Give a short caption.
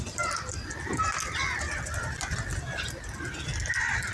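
A flock of house crows calling as they feed, many short caws overlapping throughout.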